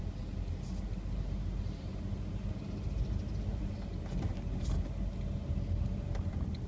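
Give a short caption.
A car driving at low speed, heard from inside the cabin: a steady low rumble of engine and road noise.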